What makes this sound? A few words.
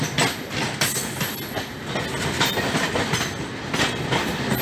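train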